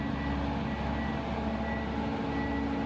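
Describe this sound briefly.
Sandvik DX680 crawler drill rig's Caterpillar C7 diesel engine running steadily as the rig travels on its tracks.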